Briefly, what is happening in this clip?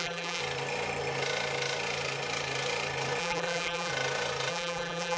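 Scroll saw running steadily, its reciprocating blade cutting a spoon blank out of 3/4-inch poplar. The cutting noise gets louder a few times as the blade works through the wood.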